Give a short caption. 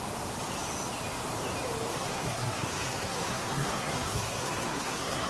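Outdoor evening ambience.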